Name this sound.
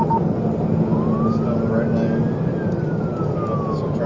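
police siren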